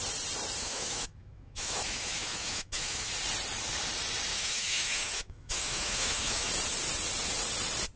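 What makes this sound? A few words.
airbrush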